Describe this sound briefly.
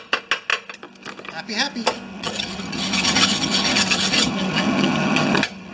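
Arc welding on a steel bracket on an air compressor tank.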